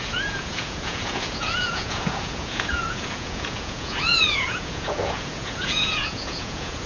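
Newborn kittens mewing: about five short, high squeaks, each rising then falling in pitch, the loudest about four seconds in. These are the distress mews of a kitten being taken in its mother's mouth and let go again.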